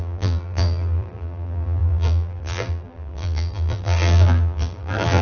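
Two Metal Fight Beyblades, Lightning L-Drago and Sagittario, spinning against each other in a plastic stadium. Their metal wheels click and clack in irregular collisions, which come thicker over the second half, above a steady low whir.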